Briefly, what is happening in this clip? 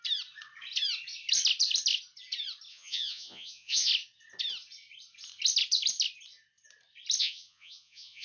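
Bar-winged prinia (ciblek) singing.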